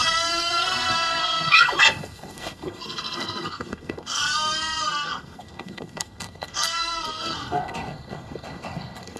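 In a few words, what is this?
lamb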